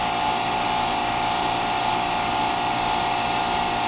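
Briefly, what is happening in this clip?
Electric hydraulic pump of a concrete compression testing machine running steadily with an even whine while it loads a concrete cylinder, before the cylinder breaks.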